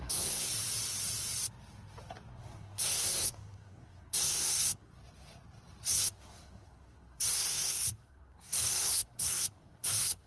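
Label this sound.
spray gun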